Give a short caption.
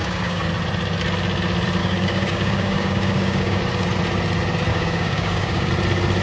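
John Deere tractor engine running steadily.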